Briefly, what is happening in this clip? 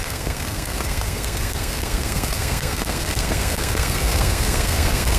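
Heavy rain falling: a dense hiss of drops with many sharp ticks and a low rumble underneath, getting steadily louder.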